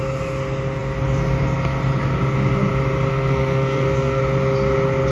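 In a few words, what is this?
aquarium pump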